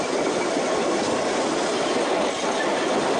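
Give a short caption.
Narrow-gauge electric tramcars running along the track: a steady rumble and rattle of wheels on rails.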